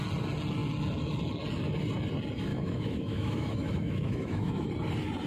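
Daihatsu Gran Max pickup driving at speed, heard from inside the cab: a steady engine drone mixed with road and wind noise.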